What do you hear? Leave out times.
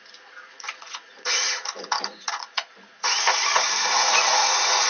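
Plastic clicks and knocks as a food processor's lid is fitted.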